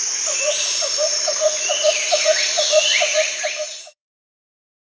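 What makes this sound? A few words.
bird calls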